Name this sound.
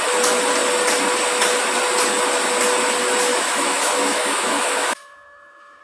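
welding arc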